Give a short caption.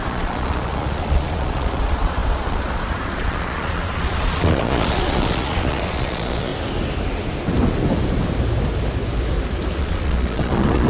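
Thunderstorm: steady rain throughout.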